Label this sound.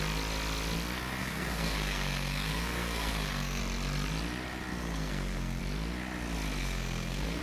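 engine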